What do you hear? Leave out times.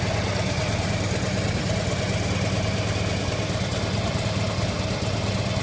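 2013 Harley-Davidson Electra Glide Ultra Limited's air-cooled Twin Cam 103 V-twin idling steadily, running well on fresh engine and transmission oil.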